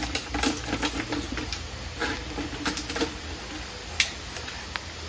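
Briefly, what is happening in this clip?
Scattered light clicks and rustles, irregular and unevenly spaced, over a steady low rumble.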